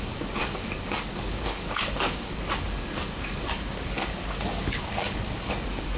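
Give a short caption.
A person chewing a crisp raw vegetable: scattered crunches and wet mouth clicks.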